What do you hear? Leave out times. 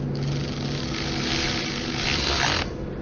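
Cordless power ratchet running nuts down onto bolts in two bursts.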